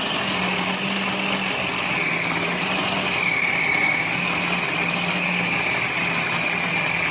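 Westpoint food processor motor running steadily as it kneads a ball of dough, a high whine that dips slightly in pitch about halfway through.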